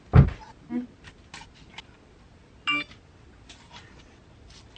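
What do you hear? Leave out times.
Clothes and hangers being pushed along a closet rail: scattered clicks and knocks.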